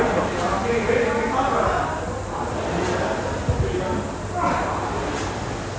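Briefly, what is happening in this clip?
Indoor rowing machine being rowed hard.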